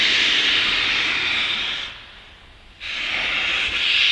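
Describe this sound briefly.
NSWGR 59 class steam locomotive 5917 hissing steam steadily, slowly growing louder.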